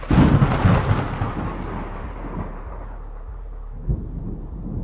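Thunderclap: a sudden crack about a third of a second in, rolling off into a long fading rumble. A shorter low thud comes about four seconds in.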